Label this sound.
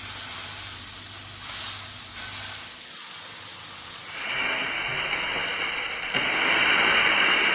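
frying meat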